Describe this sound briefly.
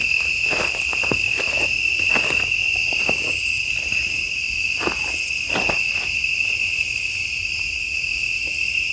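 A steady chorus of night insects trilling without a break.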